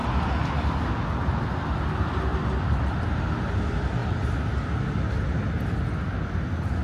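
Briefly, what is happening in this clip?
Steady city traffic noise: a continuous low rumble of passing cars' engines and tyres.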